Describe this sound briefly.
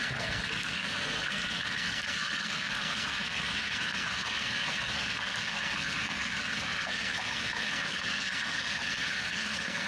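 Curry gravy boiling steadily in a large aluminium pot, with a long ladle stirring through it.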